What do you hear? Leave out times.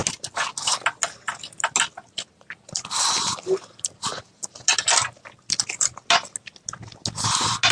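Close-up mouth sounds of a person eating spicy instant noodles: wet chewing and slurping with many small mouth clicks. Short hissing sounds come now and then.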